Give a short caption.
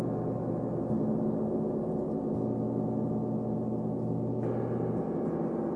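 Large gongs, one a Paiste, played with soft mallets: a continuous shimmering wash of many overlapping tones that swells and ebbs.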